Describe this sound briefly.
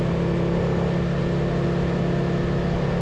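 Suzuki SV650X's 645 cc V-twin engine through a Scorpion Red Power exhaust, running at steady cruising revs while riding.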